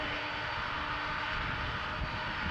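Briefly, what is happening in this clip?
Jet engines of a Boeing 747-400F freighter running as the aircraft rolls along the runway.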